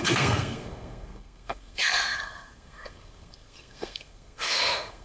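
A person's soft breathy sighs, three of them about two seconds apart, against near silence.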